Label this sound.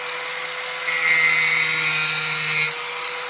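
angle grinder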